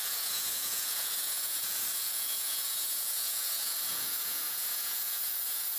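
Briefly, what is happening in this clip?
Angle grinder grinding the rough, torch-cut end of a square steel tube to deburr it: a continuous high-pitched grinding with a steady whine from the disc.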